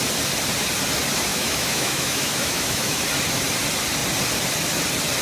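Minoo Falls waterfall: a steady, even rush of falling water.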